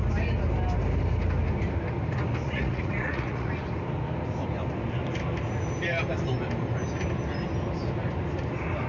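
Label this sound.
vehicle engine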